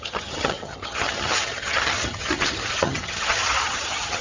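Brown kraft packing paper crinkling and rustling as a paper-wrapped blade is slid out of a long cardboard box, with the cardboard flaps scraping and a soft knock about three seconds in.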